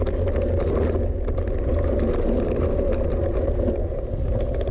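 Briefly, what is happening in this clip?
Steady wind rumble on the camera microphone over a hardtail mountain bike rolling down a loose gravel trail, with tyre crunch and scattered knocks and rattles from the bike over rocks.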